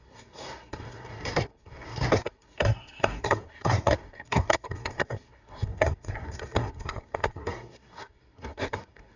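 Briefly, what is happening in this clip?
Bench chisel paring a rebate in hardwood by hand: a steady run of short slicing, scraping strokes.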